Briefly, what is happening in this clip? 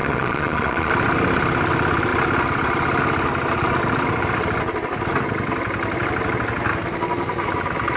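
Royal Enfield motorcycle engine running steadily while being ridden, heard from the rider's seat.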